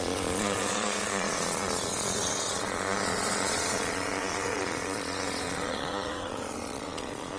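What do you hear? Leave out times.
Engine and propeller of a radio-controlled scale Piper Cub model throttling up for takeoff.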